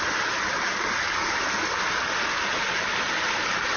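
Mountain forest stream running over rocks: a steady, even rush of water.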